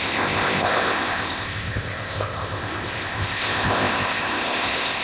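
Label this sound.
ocean waves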